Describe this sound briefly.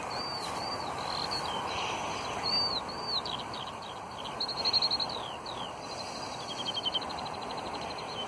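Songbirds singing in repeated short chirps and quick trills over a steady outdoor hiss.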